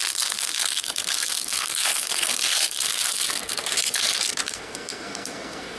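Foil wrapper of a trading-card pack crinkling as it is handled and opened. The crinkling is dense for about four seconds, then dies down.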